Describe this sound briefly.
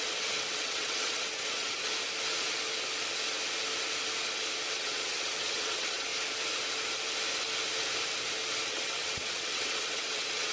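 Power drill running steadily with a 3/8-inch Milwaukee Shockwave bit cutting into a hardened steel wheel-spacer bolt: a continuous grinding hiss of metal being cut, with a constant whine underneath.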